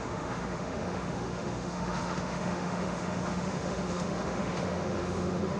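Steady low hum of an idling vehicle engine, with a few faint clicks in the middle; the hum changes abruptly near the end.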